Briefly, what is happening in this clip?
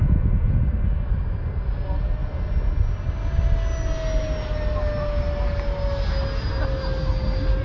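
Electric ducted fan of a Freewing L-39 RC model jet whining in flight.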